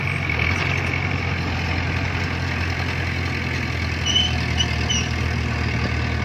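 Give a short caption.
Diesel engine of heavy earthmoving machinery running steadily with a low, even drone.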